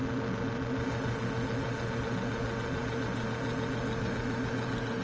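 Late-1920s Frigidaire sulfur dioxide refrigerator's compressor and repulsion-induction motor running with a steady hum. It is in its running cycle, pulling the low-side pressure down until the pressure-based cold control cuts it off.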